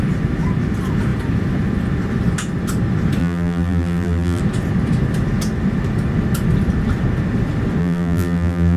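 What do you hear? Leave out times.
Airbus A350-900 cabin noise during pushback: a steady low rumble with several faint, steady whining tones over it and a few scattered small ticks.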